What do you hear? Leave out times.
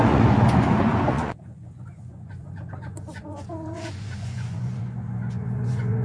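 Chickens clucking softly.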